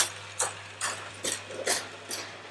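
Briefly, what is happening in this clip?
Mamod SL1 live-steam toy locomotive running around a loop of track.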